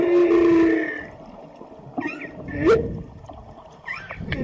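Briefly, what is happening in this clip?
Whale calls.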